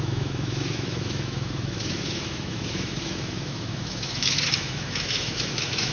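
A steady low engine hum runs throughout. Short bursts of hiss come about a second in and again at two seconds, with a louder, longer stretch of hiss from about four and a half to six seconds.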